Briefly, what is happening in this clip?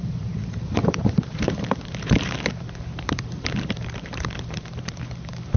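Clear plastic wrapping crinkling and tearing as it is peeled off a model locomotive. The rustles and clicks come irregularly.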